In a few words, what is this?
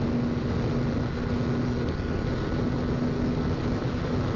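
motorcycle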